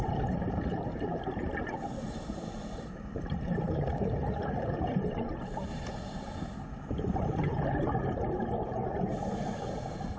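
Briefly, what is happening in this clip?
Underwater recording of a scuba diver breathing through a regulator.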